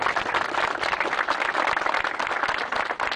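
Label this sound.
applause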